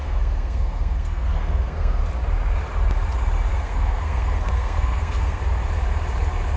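Chiltern Railways diesel multiple-unit train running at the station, its steady engine sound growing a little from about halfway through, over a low wind rumble on the microphone.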